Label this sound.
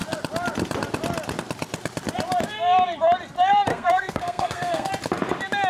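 paintball marker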